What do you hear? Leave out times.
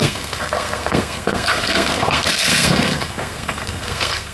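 Handling noises from an upholstered suspension seat as its backrest is tipped back.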